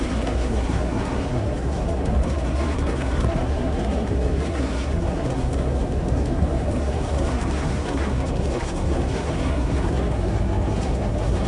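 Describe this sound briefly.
Diesel locomotive under way, heard from inside its cab: the engine runs with a steady low drone and hum while the wheels knock irregularly over the track.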